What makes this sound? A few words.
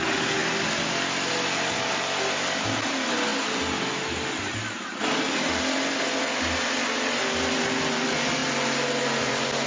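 jigsaw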